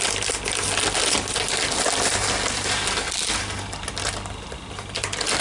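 Clear plastic bag of fishing micro pellets crinkling as it is handled, a dense run of crackles that thins out and goes quieter after about three and a half seconds.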